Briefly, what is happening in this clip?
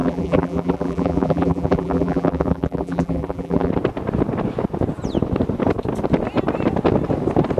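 Wind buffeting the camera's microphone: continuous low, gusty noise with many brief pops.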